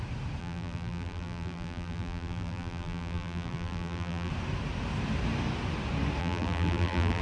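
Steady low rumble with an even hiss of background noise, growing gradually louder near the end.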